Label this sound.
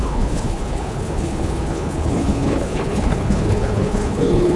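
thunderstorm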